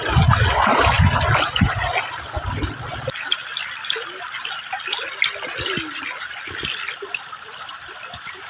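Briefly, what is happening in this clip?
Shallow river water trickling and splashing steadily around the turning paddles of a bamboo water wheel.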